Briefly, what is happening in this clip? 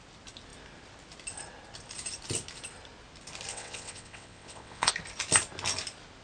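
A bunch of keys on a key ring jangling in the hands in short, irregular bursts, mixed with small clicks from a plastic flip-key fob case being handled and opened.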